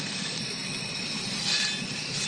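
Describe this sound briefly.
Beef tallow sizzling as it is rubbed over a hot iron frying pan, over a steady low roar from the heat below, with a few light clicks of the metal fork on the pan.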